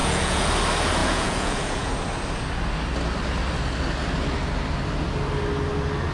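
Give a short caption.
Heavy diesel semi-trucks running and pulling through an intersection amid passing road traffic, with a deep, steady engine rumble.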